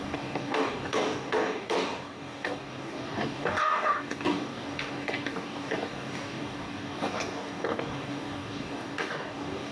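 Irregular sharp clicks and knocks of hard plastic as a wiring-harness retaining clip is pried and worked loose by hand behind the radiator fan shroud.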